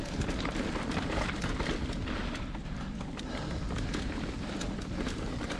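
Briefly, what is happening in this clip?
Mountain bike, a Santa Cruz Nomad, descending a rocky trail: constant rumble of wind and tyres on dirt, with frequent clattering knocks as the bike rattles over rocks and roots.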